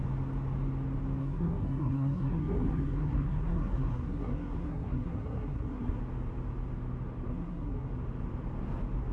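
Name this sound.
car engine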